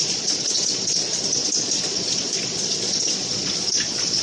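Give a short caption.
Egg-coated beef jali kababs shallow-frying in hot oil in a pan: a steady sizzle full of small crackles and pops, as beaten egg drizzled into the oil fries into a lacy net around them.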